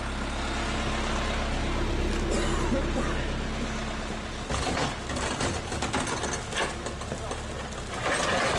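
GAZ-66 truck engine idling steadily, with a run of sharp knocks and clattering thuds from about halfway through.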